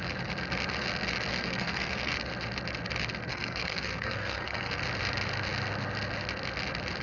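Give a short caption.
A motorbike riding along a paved road: steady engine and road noise.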